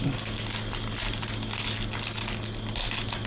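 Clear plastic wrapper of a trading card pack crinkling in quick, irregular crackles as hands open it and handle the cards, over a faint steady low hum.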